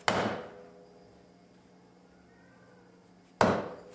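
A claw hammer strikes a steel driver set in the bore of a front brake caliper, knocking it further down into the bore. There are three sharp metallic blows, each ringing briefly: one just after the start and two close together near the end.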